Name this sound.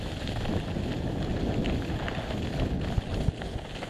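skis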